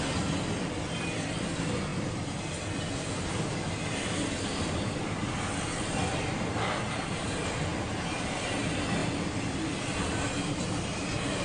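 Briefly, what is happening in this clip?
A Norfolk Southern intermodal freight train's container cars rolling steadily past at close range, the continuous sound of steel wheels on the rails, heard from inside a car.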